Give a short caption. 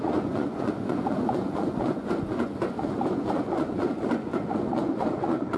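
Steam locomotive hauling a passenger train approaches and passes beneath, exhaust beating.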